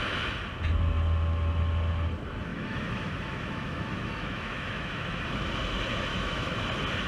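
Airflow rushing over the action camera's microphone in paraglider flight, with a heavy low buffeting gust about half a second in that fades after a second and a half. Faint, evenly spaced short beeps sound through the wind in the second half.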